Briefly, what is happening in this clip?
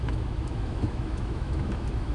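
Steady low rumble inside a car driving on a rain-soaked highway: engine and road noise, with the light hiss of tyres on wet pavement.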